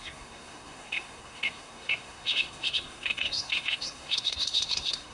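A small songbird chirping: a couple of quick rising notes at the start, then separate short high chirps that speed up into a fast, busy run of chirps over the second half.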